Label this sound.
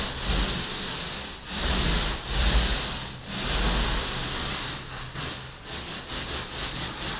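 rubbing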